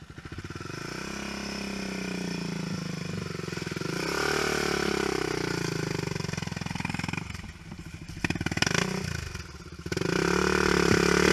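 ATV engines running and revving up and down on a trail climb, the pitch rising and falling, with a brief clatter about eight seconds in. Near the end the engine gets louder as a red Honda TRX400EX sport quad runs right alongside.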